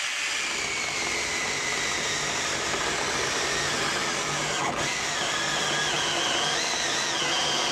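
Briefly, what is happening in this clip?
Hychika 18 V one-handed cordless chainsaw with a brushless motor cutting wood. The motor's whine dips and rises as the chain bites.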